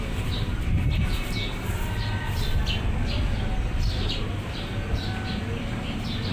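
Small birds chirping in short, high, falling notes, about three a second, with a soft low bump about half a second in.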